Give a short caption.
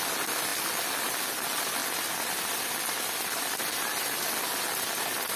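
Heavy rain pouring steadily onto standing floodwater and flooded ground: a dense, even hiss of splashing drops.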